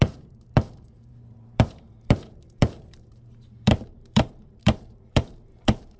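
Hammer blows on a pontoon boat seat's swivel mount, about a dozen sharp strikes mostly two half a second in short runs, knocking at a seat that is corroded and frozen onto its aluminum pedestal shaft.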